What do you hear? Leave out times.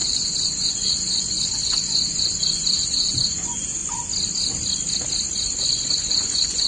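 Night insects calling.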